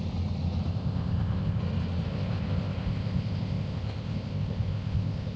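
Tracked rice combine harvester's diesel engine running steadily under load while it cuts and threshes rice, a continuous low hum with mechanical noise on top.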